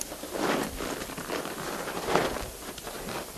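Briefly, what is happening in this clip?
Heavy rubberised fabric of a deflated inflatable kayak rustling and creasing in uneven swells as it is rolled up tightly, squeezing the air out.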